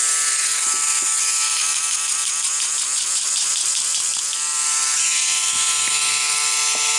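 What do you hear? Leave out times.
LEGO Power Functions L motor running freely off its battery box: a steady high electric whine.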